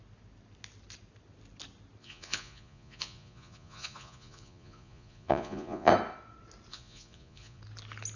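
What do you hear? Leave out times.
Slime tipped out of its tray and squeezed by hand in a glass dish: sticky crackles and small pops.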